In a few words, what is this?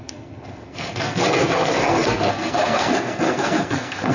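duct cutting tool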